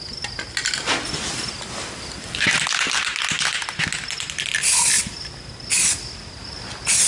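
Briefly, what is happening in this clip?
Aerosol spray-paint can.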